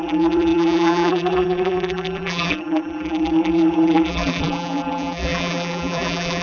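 Simson moped's two-stroke single-cylinder engine pulling hard under acceleration, its pitch climbing slowly in each gear and dropping at each upshift, about four shifts in all. Near the end the engine note fades as the throttle eases off.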